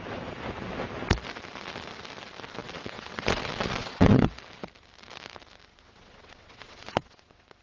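Crackle and hiss of old film stock with scattered sharp pops and clicks, the sound of a vintage film-leader countdown. There is a louder thump about three and a half seconds in, after which the hiss drops to a faint crackle.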